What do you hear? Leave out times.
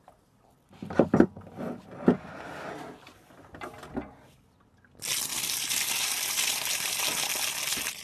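Water from a garden hose running into a large metal basin in long steady stretches.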